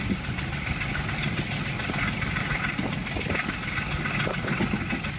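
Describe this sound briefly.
Steady running noise of a diesel passenger train heard from inside the carriage: a continuous low rumble with rattle of the wheels and carriage on the track.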